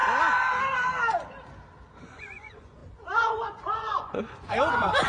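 A person's high-pitched, excited voice shrieking and calling out in three bursts: a long held cry at the start, short rising-and-falling calls near the middle and a denser burst near the end.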